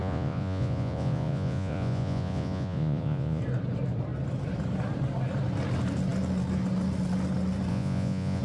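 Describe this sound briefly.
Two dragsters' engines idling loudly together, a steady low rumble.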